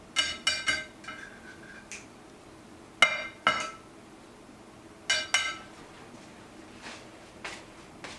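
A metal utensil clinking against a hard dish: sharp ringing clinks in quick groups of two or three, about every two seconds. The clinks grow fainter in the second half.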